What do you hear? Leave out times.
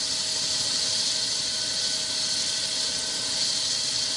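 Bell 429 helicopter running on the ground with its rotors turning, its turbines giving a steady high whine.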